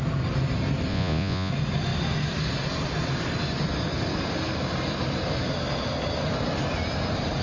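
Modified pulling tractor's engines at full throttle, dragging the weight-transfer sled. A loud, steady engine noise with a high whine.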